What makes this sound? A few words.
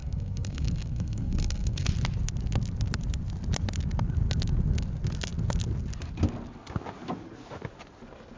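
campfire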